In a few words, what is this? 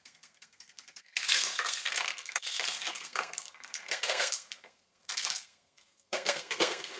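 pouring water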